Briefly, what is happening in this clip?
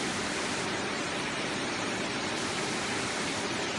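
French fries processing line machinery running, with blower fans, vibrating conveyors and belts: a loud, steady rushing noise that holds even throughout.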